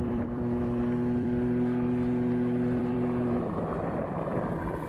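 Brushless electric motor and propeller of a large RC Hawker Hurricane model (Hacker A60 16L) holding a steady whine in flight. The whine cuts off suddenly about three and a half seconds in, leaving wind noise.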